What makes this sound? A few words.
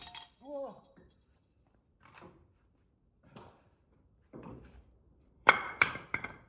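wooden cabinet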